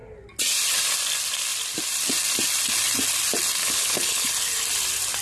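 Chopped onions dropped into hot oil in a metal pan: a sudden loud sizzle starts about half a second in and keeps on as a spoon stirs them, with a few light knocks of the spoon against the pan.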